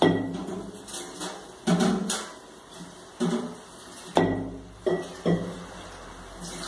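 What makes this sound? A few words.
sink washing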